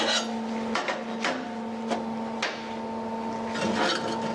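Beveled steel plates knocking and clinking on a slotted steel welding table as they are set down and butted together, with a handful of sharp knocks in the first few seconds and scraping as the plates slide into place. A steady hum runs underneath.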